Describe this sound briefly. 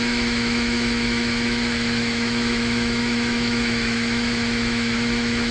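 Yamaha GP800R jet ski's two-stroke engine running steadily at speed on the water.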